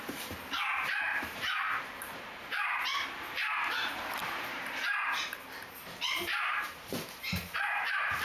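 A small dog barking repeatedly in short, high-pitched yaps, one or two a second.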